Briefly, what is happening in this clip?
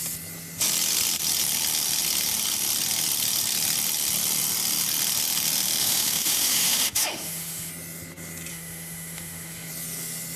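Pneumatic impact wrench (air gun) spinning out the 19 mm brake caliper carrier bolts, already cracked loose with a breaker bar.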